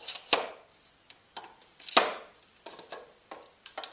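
Steel woodturning chisels with wooden handles being set into the holes of a painted tool rack: a string of knocks and clatters. The two loudest come about half a second and two seconds in, followed by lighter taps.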